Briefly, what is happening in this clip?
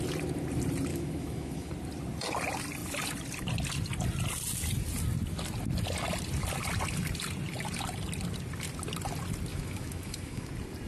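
Hands sloshing and groping through shallow muddy water and pulling at a clump of sedge: water trickling and dribbling, with scattered small splashes and rustling stems.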